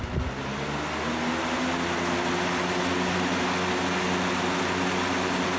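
Lasko box fan set to its highest speed: a low thump right at the start, then the rush of air and the motor hum build over the first couple of seconds and settle into a steady whoosh with a low hum.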